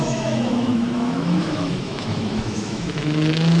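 Two twin-turbo Nissan Z drift cars, a 350Z and a 370Z, running in tandem, their engine notes wavering up and down with the throttle and swelling louder near the end as they close in.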